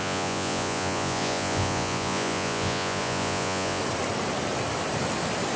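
Steady rush of a fast mountain stream pouring over boulders, which breaks off abruptly near the end.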